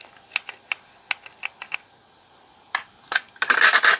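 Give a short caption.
Small plastic model-kit parts clicking and clattering as they are handled and test-fitted together.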